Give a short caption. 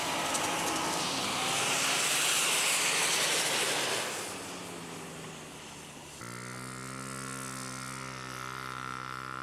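Strong blizzard wind blowing and buffeting the microphone.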